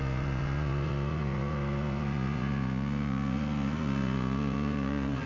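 1999 Suzuki SV650S's 645 cc V-twin pulling hard with the pitch climbing steadily under acceleration. Near the end the pitch drops sharply with a gear change and starts climbing again.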